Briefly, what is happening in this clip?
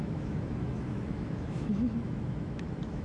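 Steady low outdoor background rumble.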